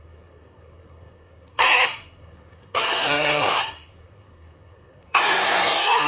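Baofeng BF-888S handheld radio's speaker letting out three bursts of loud static hiss, a short one then two longer ones, each switching on and cutting off abruptly as the radio's buttons are pressed, with no voice coming through.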